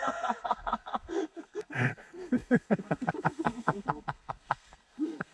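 A man laughing at a joke, with a fast run of short laughs in the middle.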